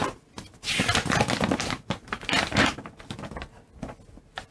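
A folded sheet of paper being handled and unfolded, rustling and crackling in a few quick spells that die down to light crackles near the end.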